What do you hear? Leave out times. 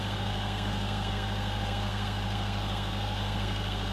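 Ex-ČD class 478 'Goggle' diesel locomotive 468 001 idling steadily close by, a loud, even engine note.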